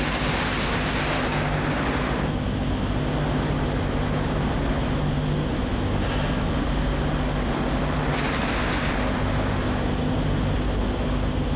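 Electro-pneumatic pad printing machine for computer keyboards cycling, with a steady low hum. Two spells of air hiss from the pneumatic cylinders come at the start and again about eight and a half seconds in, with a few light clicks.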